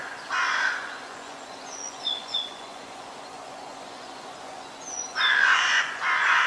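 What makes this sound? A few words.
crow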